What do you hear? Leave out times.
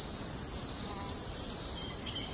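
Forest insect chorus.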